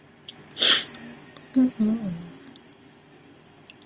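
A short, loud breathy burst about a second in, then a closed-mouth "mm-mm" hum. A few small wet clicks follow near the end as lip gloss is applied with a wand applicator.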